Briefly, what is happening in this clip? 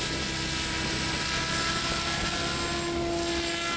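SAB Goblin 700 radio-controlled helicopter spooling up and flying.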